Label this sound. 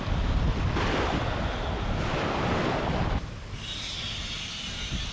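angle grinder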